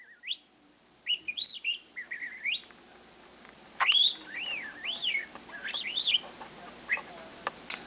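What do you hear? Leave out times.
Budgerigar whistling and chirping in short gliding notes.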